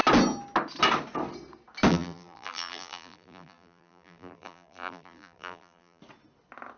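Hammer blows smashing debris on a board set on a drum: three hard strikes in the first two seconds or so, then scattered clinks and rattles of broken pieces that die out about seven seconds in.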